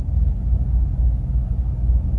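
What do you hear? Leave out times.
Steady low rumble that wavers slightly in level.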